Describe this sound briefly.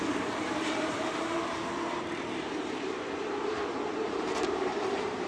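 An engine running at a steady speed.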